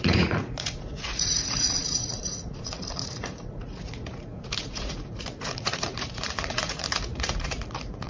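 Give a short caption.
Hands working with diamond painting drill bags and small plastic storage containers: plastic crinkling and tearing.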